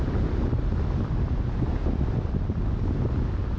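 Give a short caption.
Wind buffeting the microphone in a steady low rumble, over the rush of open-sea waves.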